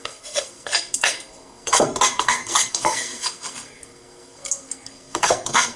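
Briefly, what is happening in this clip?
A wooden spatula tapping and scraping against a stainless steel bowl and a granite mortar, with the stone pestle knocking in the mortar: quick irregular clicks and knocks in bunches.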